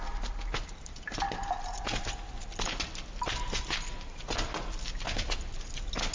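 Metal chains clinking and jangling in irregular, sharp strokes as they swing, over a faint low hum.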